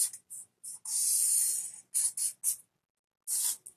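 Sharpie felt-tip marker drawn across a paper legal pad: one long stroke of about a second, then several short quick strokes, as two arrows are drawn.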